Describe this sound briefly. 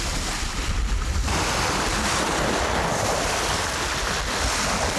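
Strong storm wind buffeting the microphone with a low rumble, over waves washing on a reservoir.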